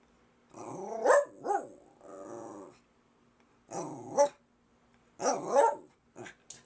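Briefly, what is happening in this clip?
Small white shaggy dog 'talking' to its owner: a run of drawn-out vocal sounds that bend up and down in pitch.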